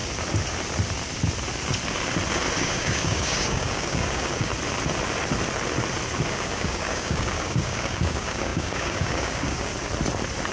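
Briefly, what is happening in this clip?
Steady rain falling, with many small, irregular drop taps close by.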